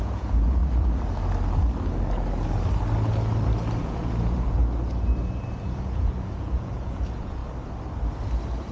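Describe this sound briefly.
Street traffic on a cobbled town square.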